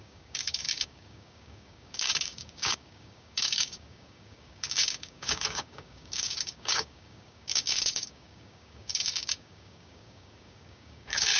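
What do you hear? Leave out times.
A clay sculpture head being squeezed and crushed by hand.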